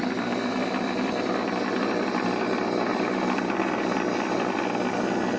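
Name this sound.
bench grinder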